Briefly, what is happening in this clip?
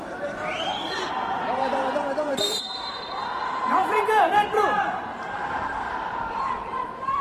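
Wrestling-arena sound.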